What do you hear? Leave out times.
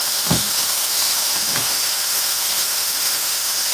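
Seasoned chicken breast frying in oil in a stainless-steel skillet: a steady high sizzle.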